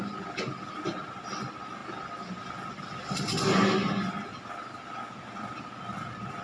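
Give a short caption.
A television speaker playing a horror film's soundtrack, picked up in the room.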